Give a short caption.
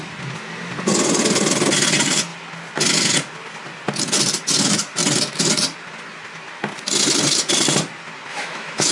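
A PVC box being sanded by hand, its edges rubbed back and forth across a sandpaper block to smooth and square them: a rough scraping in quick strokes.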